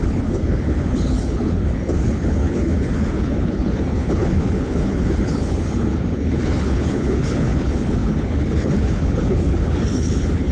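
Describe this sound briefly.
Freight train of autorack cars rolling past: a steady, loud rumble of steel wheels on the rails, with short high-pitched wheel squeals now and then.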